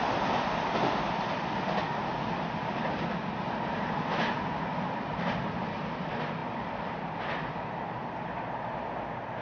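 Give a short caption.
Keisei 3000 series electric train passing through a station without stopping, its wheels clacking over the rail joints.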